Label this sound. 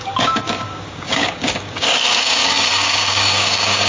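mixer grinder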